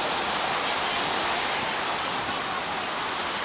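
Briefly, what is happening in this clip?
Steady roar of city street traffic.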